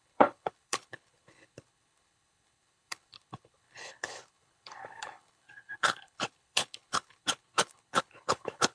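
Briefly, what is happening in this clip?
Close-miked eating sounds: wet chewing, lip smacks and clicks as a frog leg braised in turmeric is bitten and chewed.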